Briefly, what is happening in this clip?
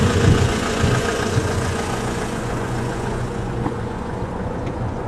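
A large vehicle passing by.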